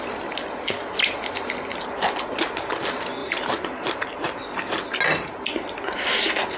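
Close-up mouth sounds of a person chewing food with lips closed: a run of small wet clicks and smacks, with one louder click about five seconds in.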